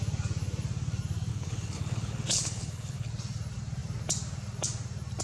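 A small engine running with a low, fast-pulsing hum that slowly fades. Four sharp clicks sound over it, the loudest about two seconds in.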